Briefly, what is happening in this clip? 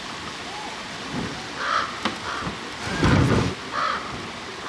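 Dull thumps and knocks as a grizzly bear paws at and pushes a heavy plastic bear-resistant trash cart.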